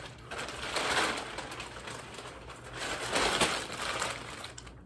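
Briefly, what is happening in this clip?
Clear plastic packaging crinkling and rustling as it is handled and pulled out of a cardboard box. The rustles come in uneven bursts.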